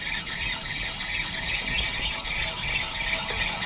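Spinning reel being cranked fast, its gears rattling and clicking as a hooked fish is reeled in.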